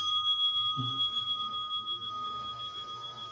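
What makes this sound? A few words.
bell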